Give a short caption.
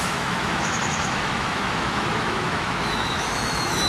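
Steady rumble of distant road traffic.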